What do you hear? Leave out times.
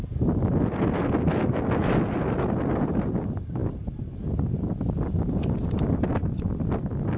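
Wind buffeting a camera microphone outdoors, a continuous low rumble that swells in gusts.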